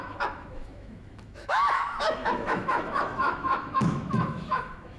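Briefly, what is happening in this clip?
A man laughing hard in repeated rapid bursts of giggles.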